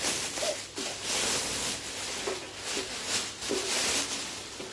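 Clear plastic wrapping rustling and crinkling as it is pulled off a new wooden cajon, in uneven swells with two louder stretches.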